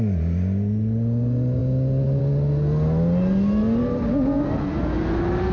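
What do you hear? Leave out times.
BMW S1000RR sport bike's inline-four engine idling steadily.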